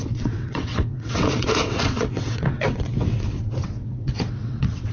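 Paper dollar bills rustling and crinkling as they are handled and slipped into a paper cash envelope: a run of short, scattered crinkles and taps over a low steady hum.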